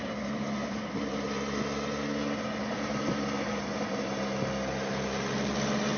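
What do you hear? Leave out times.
Ferguson P99 race car's engine running at a steady pace close alongside, mixed with a moving car's own engine, road and wind noise.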